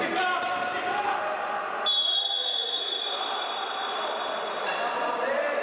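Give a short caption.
Players' voices and thuds of a futsal ball on the sports-hall floor.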